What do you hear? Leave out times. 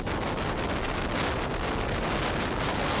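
Loud, steady wind noise buffeting the microphone on a moving Tank Urban 50 scooter, with the scooter's engine running underneath.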